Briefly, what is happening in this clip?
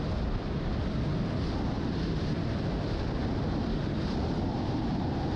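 Loud, steady wind noise on the camera's microphone from the airflow of a Squirrel Aura 2 wingsuit in fast flight.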